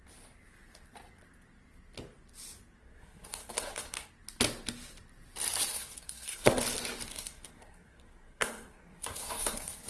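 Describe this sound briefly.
Unboxing noise: a cardboard box is opened and plastic-bagged items are lifted out and set down on a cutting mat, with irregular rustling of plastic wrap and a few light knocks.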